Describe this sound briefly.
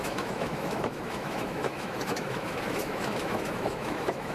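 Steel wheels of a narrow-gauge railway wagon rolling along the rails: a steady rolling rumble with frequent sharp clicks and knocks, the clickety-clack of the wheels over the track.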